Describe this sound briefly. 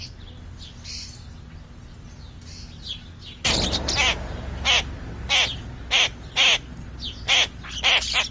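Crow cawing.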